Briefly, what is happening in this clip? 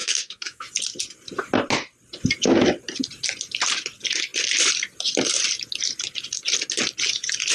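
Plastic bags and paper packaging crinkling and rustling in irregular bursts as small parts are unwrapped and handled, with scattered sharp clicks and knocks.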